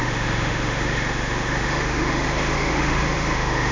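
Motorcycle engine running steadily at low speed, heard from the rider's seat, with an even, low note that barely changes.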